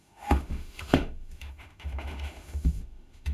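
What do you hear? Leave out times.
Wooden pieces being handled and knocked together: a few sharp knocks with irregular scraping and rubbing between them.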